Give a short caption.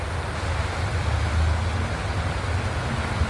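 Steady rush of a shallow river running over rocks, under a heavy low rumble.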